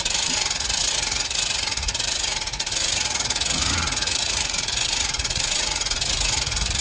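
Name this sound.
ratchet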